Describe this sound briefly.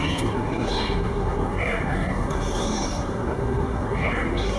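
Common blackbird singing.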